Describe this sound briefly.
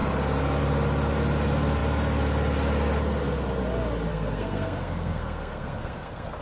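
Diesel engines of an HMT 5911 tractor and a JCB 3DX backhoe running under load, revving as they strain to free a sugarcane-laden trailer bogged in mud.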